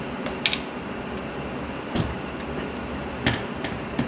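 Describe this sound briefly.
Hand tools clinking and tapping on metal as the paramotor engine's mounting is worked loose.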